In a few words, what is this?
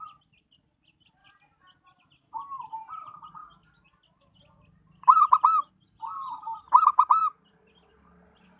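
zebra dove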